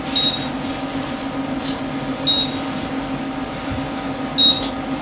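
Perforated steel insert of a stainless steel pasta pot lifted out to drain the bucatini: a few short, ringing metallic clinks as it knocks against the pot, over a steady mechanical hum.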